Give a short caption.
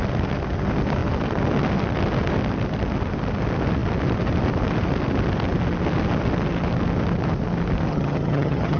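Heavy wind rushing over the microphone on a sport motorcycle at highway speed, with the bike's engine running steadily underneath at an almost constant pitch.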